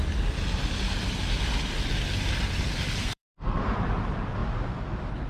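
Steady outdoor street noise with a low rumble of traffic and wind on the microphone, cut by a brief dropout about three seconds in.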